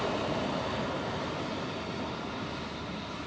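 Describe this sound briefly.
Swedish Y1 diesel railcar departing and passing close by.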